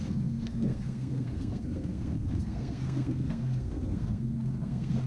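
Fishing boat's outboard motor running steadily at low speed, a low even hum, with wind rumbling on the microphone.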